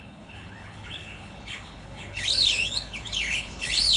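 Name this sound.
bird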